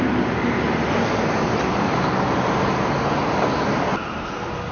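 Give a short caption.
City street traffic noise: a steady wash of passing cars.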